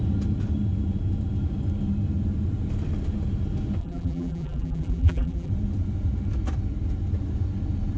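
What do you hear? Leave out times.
Cabin rumble of a Boeing 767-400ER with GE CF6-80C2 engines rolling out on the runway after touchdown: a loud, steady low roar of the wheels and engines.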